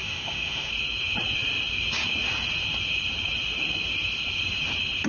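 Steady high-pitched insect trill over faint handling clicks at a stopped metal lathe, with one sharp knock about four and a half seconds in.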